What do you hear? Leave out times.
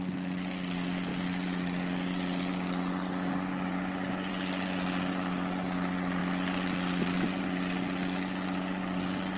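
Massey Ferguson 1200 tractor's six-cylinder diesel engine running steadily under load while pulling a plough. It grows gradually louder as the tractor approaches.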